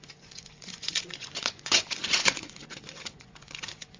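Foil booster-pack wrapper crinkling and tearing as a Pokémon card pack is opened by hand: a run of soft crackles, loudest about two seconds in.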